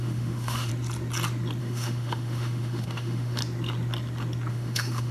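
Close-miked biting and chewing of a panko-breaded deep-fried avocado slice: a bite, then irregular crisp crunches of the fried coating as it is chewed. A steady low hum runs underneath.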